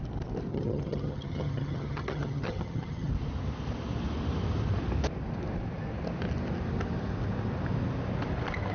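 Skateboard wheels rolling on a concrete sidewalk, a steady low rumble, broken by several sharp clacks of the board striking the pavement during tricks and landings.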